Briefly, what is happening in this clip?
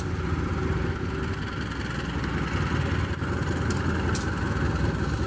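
KAI CC 201 (GE U18C) diesel-electric locomotive engine running with a steady low drone.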